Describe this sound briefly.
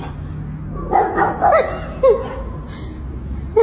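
French bulldog barking in short, sharp yaps.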